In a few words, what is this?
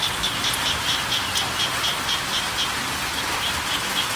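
sizzling wok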